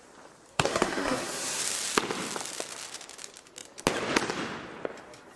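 Röder Alpha Centauri compound firework battery firing: four sharp bangs about one and a half seconds apart, each trailing off in a fading hiss.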